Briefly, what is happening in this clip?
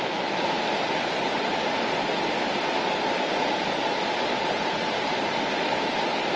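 Mountain river flowing: a steady, even rush of running water with no breaks or changes.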